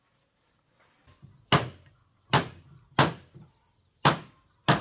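Five sharp blows, like hammering or chopping, spaced about half a second to a second apart, starting about one and a half seconds in.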